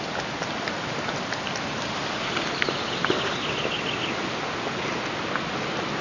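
Steady outdoor noise with scattered light crackles and rustles, and a brief faint high twittering about three seconds in.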